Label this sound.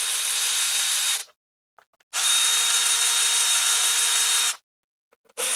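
power ratchet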